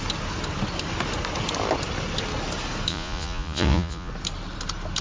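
1996 Toyota Crown S150 driver's door pulled shut from inside with one solid thump about three and a half seconds in, after a couple of lighter clicks. A low steady rumble of the idling engine runs underneath.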